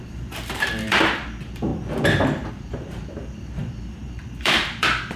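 Fiberglass mini truck body knocking and scraping against the go-kart frame as it is handled and set in place: a handful of sharp knocks, the loudest two close together near the end.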